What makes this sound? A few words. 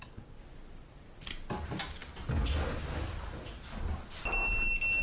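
voltage tester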